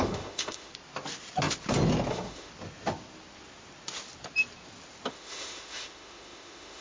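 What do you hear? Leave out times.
Camper van door being worked: a few separate clunks and knocks.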